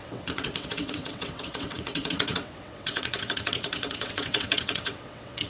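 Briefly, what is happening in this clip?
Typing on a FILCO Majestouch Ninja TKL's Cherry MX Red switches, most of them bare with the keycaps pulled.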